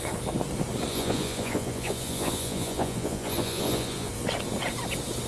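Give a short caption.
Gas torch flame hissing steadily as it preheats a broken cast iron plane part to red heat for bronze brazing, with faint irregular crackling throughout.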